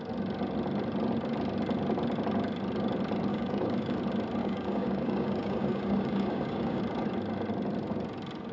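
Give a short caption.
Whirling-of-shafts test rig running steadily: a thin steel shaft with a central disc spinning on its bearings, driven through a pulley.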